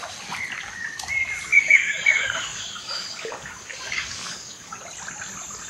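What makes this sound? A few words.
scraping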